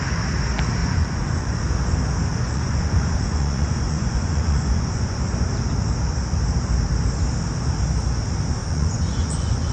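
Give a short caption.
Steady chorus of crickets, a continuous high-pitched trill, over a low background rumble.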